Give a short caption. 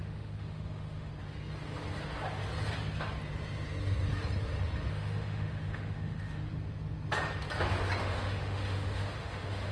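A diesel engine of heavy demolition machinery runs at a steady low hum. Several louder noisy stretches break over it.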